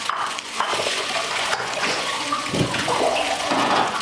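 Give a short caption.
Nasi goreng frying in a hot wok: a steady sizzle as cooked rice is tipped in onto the fried ingredients, with a spatula scraping the wok as it is stirred.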